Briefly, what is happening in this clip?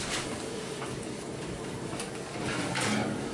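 Metal oven rack and a glass baking dish knocking and rattling as the dish is taken out of the oven.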